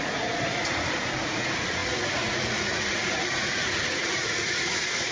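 Zip-line trolley running along its steel cable, a steady whirring rush that grows louder toward the end as the rider nears. A single sharp click comes about a second in.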